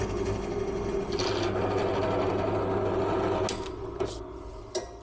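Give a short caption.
Bench pillar drill motor running steadily.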